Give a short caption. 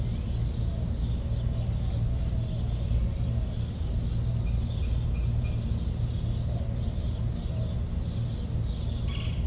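Natural outdoor ambience: a steady low hum under a continual scatter of faint, high, short chirps, with a couple of brief sharper chirps or clicks.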